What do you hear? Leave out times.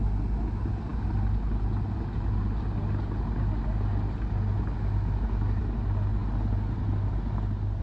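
Outdoor city ambience: a steady low rumble of road traffic.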